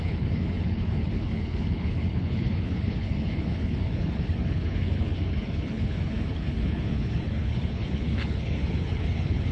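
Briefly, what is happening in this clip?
Steady low engine rumble of a large ship in the harbour, carrying across the water.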